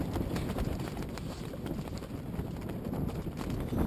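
Wind and small waves around a moored floating clubhouse on open water: a steady low rumble with many small irregular knocks and slaps through it.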